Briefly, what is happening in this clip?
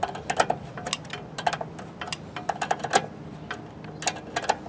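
Pliers clicking and tapping against a copper ground wire and a metal grounding screw as the wire is bent and worked around the screw.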